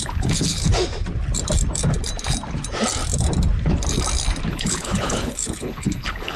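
Spinning reel being cranked, its gears and pawl giving a rapid clicking whir as a hooked yellowtail snapper is reeled in against a bent rod. Wind rumbles on the microphone underneath.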